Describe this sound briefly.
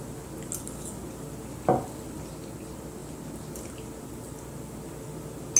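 A metal fork clinking and scraping against a small ceramic bowl as mac and cheese is scooped out: a few separate clinks.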